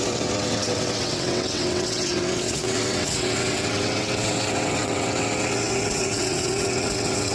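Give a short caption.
Gasoline backpack brush cutter's engine running steadily at high speed while its blade cuts rice stubble, the pitch dipping briefly a couple of times, with a few sharp ticks.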